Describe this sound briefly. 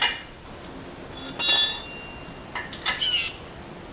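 Wrench clicking and clinking against steel hydraulic hose fittings as they are tightened onto a hydraulic ram, in scattered irregular knocks.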